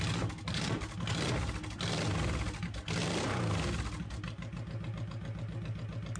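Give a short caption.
Honda Shadow Sabre VT1100C2's 1100 cc V-twin idling with a steady, even beat while warming up after a cold start.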